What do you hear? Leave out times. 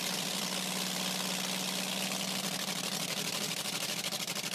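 Megola motorcycle's five-cylinder radial engine in the front wheel hub, running steadily with the front wheel spinning off the ground.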